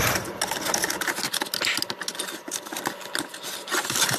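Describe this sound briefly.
Plastic spudger prying a toy game board off its plastic welded rivets: a run of scraping with irregular small cracks and clicks as the rivet plastic breaks and the cardboard around it tears.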